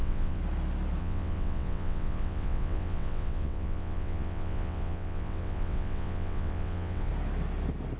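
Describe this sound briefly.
Climate-control blower of a 2009 Mercedes-Benz SLK350 running on a high fan setting, air rushing out of the dash vent and buffeting the microphone with a deep rumble and a faint motor hum.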